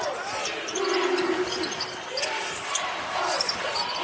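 Arena court sound from a live basketball game: a basketball being dribbled on the hardwood under the murmur of the crowd. About a second in, a steady held tone sounds briefly over it.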